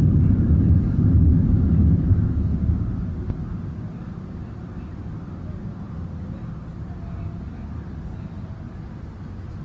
Listening to rumbling thunder in the room and the recorder is facing the window. Strong wind and it is making the leaves knocking the window glass. In the background is the tv sound and the busy road nearby.
Kampung Batu Hampar, Melaka, Malaysia